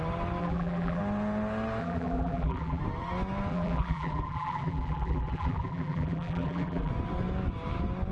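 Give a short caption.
Mazda Miata engine heard from inside its cockpit, revving hard with the revs climbing and dropping again and again while drifting, over continuous tire squeal and skidding.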